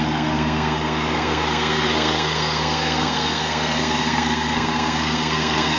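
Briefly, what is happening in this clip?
Kubota ZD18 zero-turn mower's D722 three-cylinder diesel engine running steadily.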